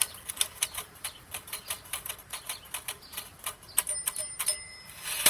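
Typewriter keys struck in a fast, uneven run of clacks, with one louder stroke near the end.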